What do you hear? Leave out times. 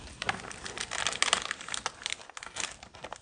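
Crinkling and rustling with many small irregular clicks as someone rummages through packets of capacitors for guitar wiring.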